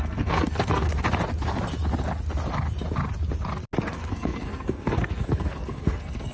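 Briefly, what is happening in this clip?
Hoofbeats of a horse running on a sand arena, a quick uneven drumming of hoof strikes over a steady low rumble.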